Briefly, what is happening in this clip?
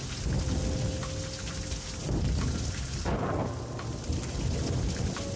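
Heavy rain pouring steadily, with thunder rumbling several times.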